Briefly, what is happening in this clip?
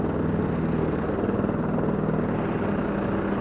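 Petrol engines of a Husqvarna LTH 174 riding lawn tractor and its towed ATV flail mower, running steadily while cutting grass.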